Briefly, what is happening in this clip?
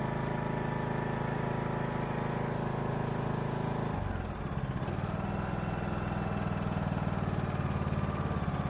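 Briggs & Stratton 18.5 hp Intek engine on a Craftsman T130 riding mower, running steadily after its carburetor was ultrasonically cleaned to cure hard starting and surging.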